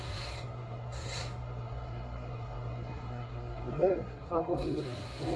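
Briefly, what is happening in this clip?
Small wood lathe running steadily.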